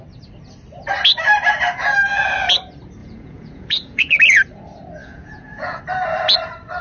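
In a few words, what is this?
bulbul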